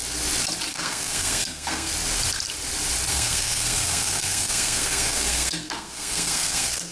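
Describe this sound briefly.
Batter fritters frying in a pan of hot oil on medium heat: a steady sizzle with a few brief sharp clicks.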